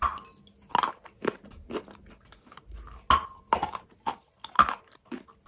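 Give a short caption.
Close-mic crunching and chewing of chalk.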